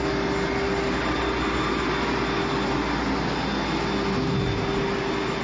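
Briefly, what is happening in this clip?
Vacuum cleaner running steadily with a Pro-Blade wall-cleaning attachment on its wand, a steady rush of suction with a hum and a faint high whine underneath.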